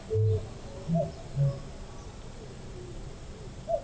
Ghost Barn, Bentonville, Arkansas, USA - Ghost Barn
Sounds emanating from the Ghost Barn at Coler Mountain Bike Preserve captured from the homestead lawn. Leaves rustle overhead.
Benton County, Arkansas, United States, 8 October 2021, 11:05